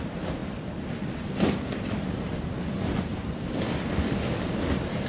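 Rough sea surf breaking and crashing against rocks, with wind buffeting the microphone and a steady rumble; the loudest crash comes about one and a half seconds in.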